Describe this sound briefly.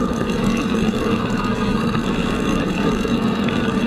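Child's mountain bike riding fast over a dirt forest trail, heard from a camera fixed to the bike: a steady, loud rumble of tyres and rattling of the frame and mount.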